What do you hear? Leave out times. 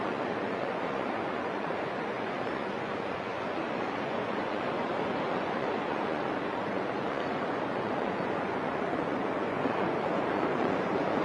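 Ocean surf breaking and washing up a beach: a steady rush of water noise that swells gently now and then.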